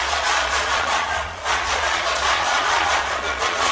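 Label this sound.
rasping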